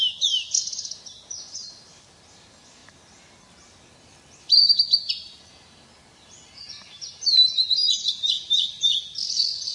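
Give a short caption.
Male blue-and-white flycatcher singing.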